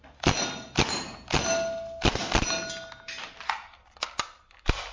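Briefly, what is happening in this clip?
Marzen Ingram M11 gas blowback airsoft submachine gun firing rapid strings of shots, its bolt cycling with each shot, while the steel target plates ring as the BBs hit them.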